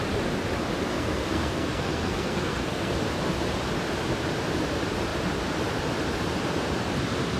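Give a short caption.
Waterfall on a mountain stream, water rushing steadily.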